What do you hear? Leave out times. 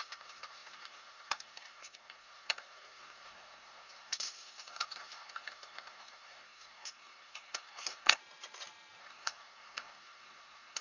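Hand screwdriver turning screws in the replaceable plastic toe piece of a Nordica ski boot: faint, irregular clicks and ticks of the metal tip and the hard plastic shell.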